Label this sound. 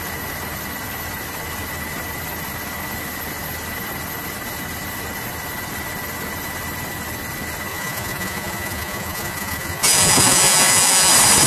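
jet engine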